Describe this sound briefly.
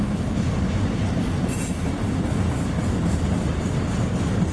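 Autorack freight cars rolling past, a steady rumble and rattle of steel wheels on the rail.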